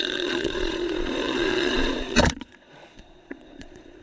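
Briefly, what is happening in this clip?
Motocross dirt bike engine heard from the rider's helmet camera, revving up and down as the bike is ridden hard round the track.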